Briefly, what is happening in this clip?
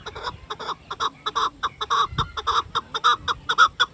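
Chukar partridge calling.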